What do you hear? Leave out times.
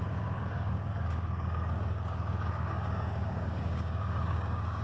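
CN freight train rumbling steadily as it passes.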